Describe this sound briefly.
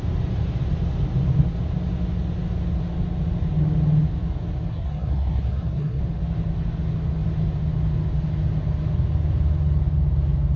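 Swapped 4.6-litre BMW V8 with headers and open piping, heard from inside the E39 wagon's cabin.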